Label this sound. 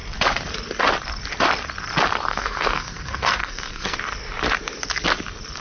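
footsteps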